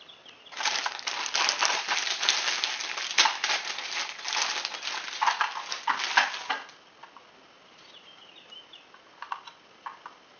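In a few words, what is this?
plastic bag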